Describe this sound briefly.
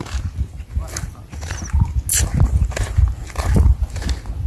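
Footsteps through dry grass, leaves and twigs, an irregular run of crunches and snaps as someone walks through scrub.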